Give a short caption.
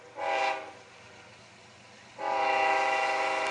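Air horn of a CSX ES44AC diesel locomotive leading a loaded coal train, a chord of several tones.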